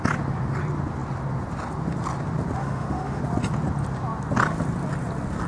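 A horse's hooves thudding on grass turf as it lands over a show-jumping fence and canters on. Scattered hoof hits, the sharpest just under half a second in and about four and a half seconds in, sound over a steady low hum.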